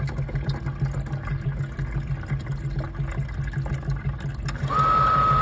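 Hot water being poured into a furnace condensate pump's reservoir. About four and a half seconds in, the pump's motor switches on with a steady high whine as the rising water lifts its float.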